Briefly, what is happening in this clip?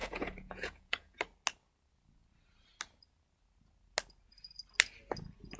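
Cat chewing crunchy dry treats.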